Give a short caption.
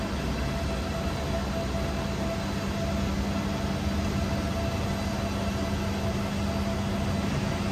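Diesel train engine running steadily at a station, a low rumble with a constant hum.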